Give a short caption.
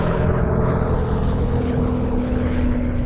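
Engine drone of a low-flying aircraft passing over.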